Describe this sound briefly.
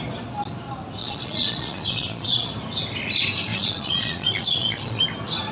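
Small birds chirping: a busy, continuous run of short, high chirps, one after another.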